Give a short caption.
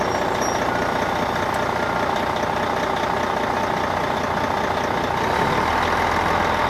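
Detroit Diesel Series 60 diesel engine of a 2002 MCI D4000 coach running under way, heard from inside at the rear of the bus.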